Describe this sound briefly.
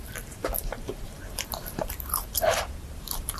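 Close-miked chewing of a Krispy Kreme original glazed doughnut, mouth sounds with many irregular small clicks and smacks.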